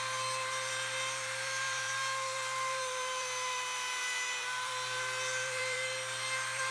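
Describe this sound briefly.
Makita trim router running with a steady high whine as its bit carves a decorative pattern into wood.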